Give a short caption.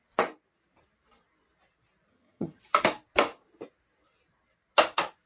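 Hockey stick knocking down a thrown ball and tapping it on the floor: a series of sharp taps in short, irregular clusters of two to six.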